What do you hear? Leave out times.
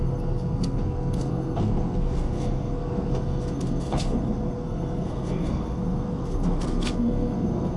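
Narrow-gauge railway carriage in motion: a steady rumble of wheels on the rails, with a steady hum and frequent sharp clicks and rattles.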